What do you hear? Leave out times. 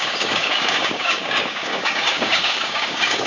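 Heavy machinery working.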